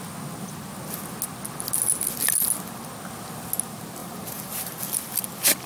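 Light metallic jingling of a dog's collar tags and leash clip as the dog noses and paws in the grass, in two clusters of clinks, about one and a half to two and a half seconds in and again around four and a half to five and a half seconds in.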